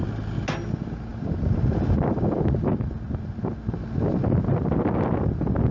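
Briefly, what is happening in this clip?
Diesel engine of a Case 580M Series II backhoe running steadily, with wind buffeting the microphone.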